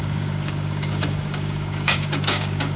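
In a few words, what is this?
air horn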